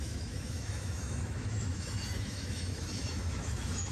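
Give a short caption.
Double-stack intermodal well cars of a freight train rolling past, a steady rumble of steel wheels on the rails.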